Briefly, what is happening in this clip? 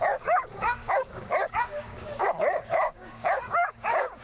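Several dogs barking and yipping rapidly in rough play.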